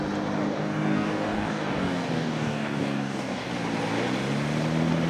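Engine and pusher propeller of a motorized hang-glider trike on floats running as it skims across water, over a steady hiss. The engine note sinks about two seconds in and climbs again near the end.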